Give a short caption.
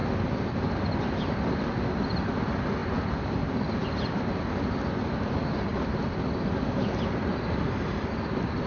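Mr. Volcano single-burner propane forge burner running with a steady rushing sound, firing the forge to cure its rigidized ceramic-wool lining and drive out moisture.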